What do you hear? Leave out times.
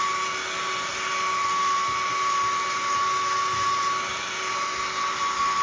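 Handheld hair dryer blowing steadily, a constant rush of air with a thin high whine.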